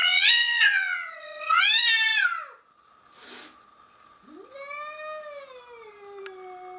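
Cat yowling, a threat call at another cat across a glass door. There are two long, wavering yowls: the first rises and falls twice over about three seconds, and the second begins about halfway through, rises, then slowly sinks in pitch.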